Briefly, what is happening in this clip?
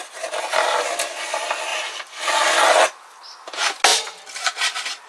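A plywood board rubbing and scraping against a plywood cabinet frame as it is pushed in and worked for fit, in two stretches.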